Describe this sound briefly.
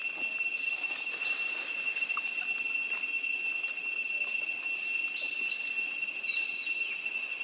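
Steady high-pitched insect drone in the woods, running unbroken.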